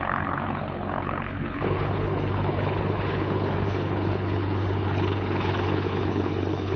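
Sikorsky CH-53E Super Stallion heavy-lift helicopter's rotors and turbine engines running steadily in flight. About one and a half seconds in, the sound changes abruptly and a low hum becomes stronger.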